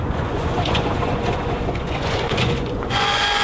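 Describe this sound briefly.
Husqvarna T535i battery chainsaw cutting small branches in about six short bursts. Each run is a steady electric whine that spins up, holds while cutting, and falls away as the trigger is released.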